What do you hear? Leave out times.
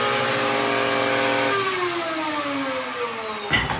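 Electric router with a large round-over bit running at full speed, its pitch sagging and wavering while the bit rounds over the edges of a hardwood frame strip.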